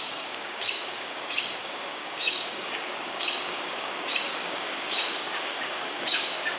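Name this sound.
robin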